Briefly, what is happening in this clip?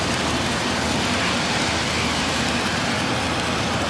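Submerged arc welding in progress.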